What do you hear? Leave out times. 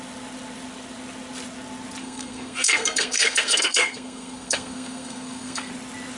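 Metal ladle stirring soup in a small aluminium saucepan.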